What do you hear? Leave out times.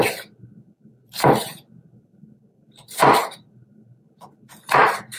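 Kitchen knife cutting through green bell pepper and striking a wooden cutting board.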